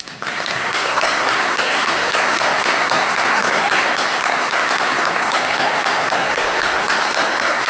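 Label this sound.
applause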